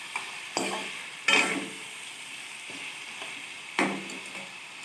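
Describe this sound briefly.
Chicken pieces and onions sizzling in oil in a wok, stirred with a spatula: a steady frying hiss with three sharper scrapes of the spatula against the pan.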